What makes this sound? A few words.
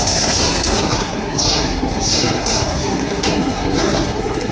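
strapping machine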